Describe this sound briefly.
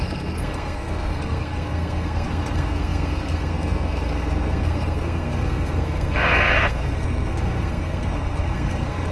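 Steady drone of a semi truck's engine and tyres heard from inside the cab while driving.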